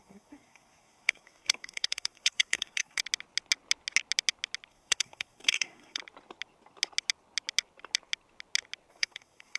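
Mountain bike rattling down a rocky, loose-surfaced descent: a rapid, irregular clatter of sharp clicks and knocks as the bike jolts over stones and gravel. It starts about a second in.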